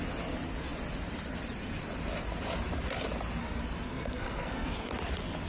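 Green chilli plants handled by hand for picking: soft rustling with a few sharp snaps, two of them louder, about halfway and near the end.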